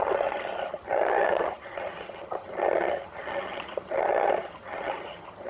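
A person breathing heavily and rhythmically close to the microphone, with stronger breaths about every second and a half and softer ones between.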